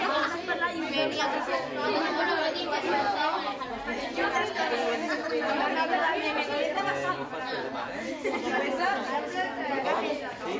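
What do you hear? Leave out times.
A group of children chattering, many voices talking over one another at once with no single voice standing out.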